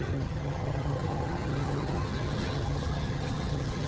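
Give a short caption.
Crowd of people talking indistinctly over a steady low rumble.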